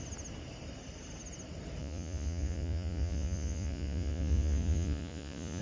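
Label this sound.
insect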